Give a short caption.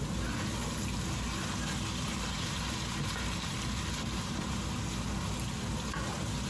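Oil and seasonings sizzling steadily in a pan on the stove, with several sharp clicks of a utensil against the pan as the mixture is stirred.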